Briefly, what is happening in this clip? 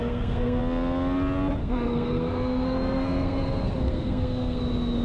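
Yamaha MT-09's three-cylinder engine accelerating hard in riding mode A, its note climbing.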